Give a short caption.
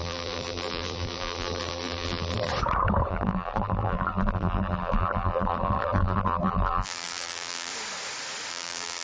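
Steady rushing of running water, heard in several short clips joined by sudden cuts.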